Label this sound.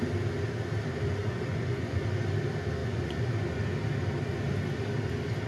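cleaver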